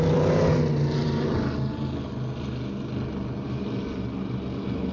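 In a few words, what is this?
speedboat engine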